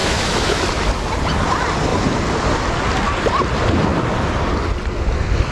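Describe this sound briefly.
Ocean surf washing over the shallows close to the microphone.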